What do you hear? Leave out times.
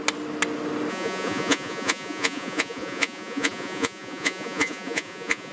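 Road-paving machinery running.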